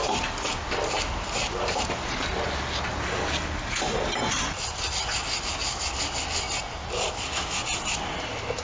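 Hand wire brush scrubbing rust off the pad-hardware tracks and slide areas of a steel brake caliper bracket, in repeated short rasping strokes, with a few louder scrapes.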